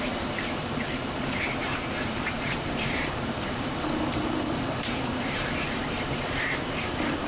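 Pastry brush swishing and scraping in short, irregular strokes as it spreads a thin batter across a stainless steel skillet, over a steady faint hiss.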